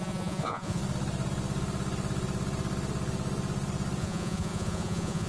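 An engine running steadily at idle, a low hum with a fast even pulse, briefly broken off about half a second in.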